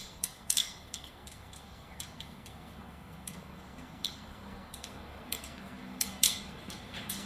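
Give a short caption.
Scattered light clicks and ticks of metal rods being screwed into the holes of a canopy frame.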